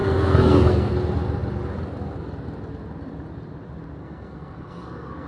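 A motor scooter passing close by, its engine loudest about a second in and then fading as it rides away.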